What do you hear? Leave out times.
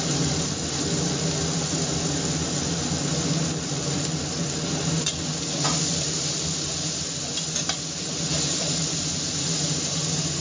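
Chopped onions sizzling in hot oil in a stainless steel kadhai as they fry, stirred with a metal spoon that clicks against the pan a few times.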